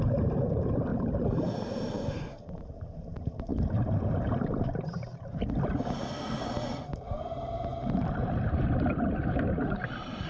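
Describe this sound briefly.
Scuba regulator breathing underwater.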